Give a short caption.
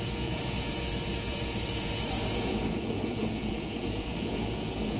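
Seaplane's propeller engines heard from inside the cabin.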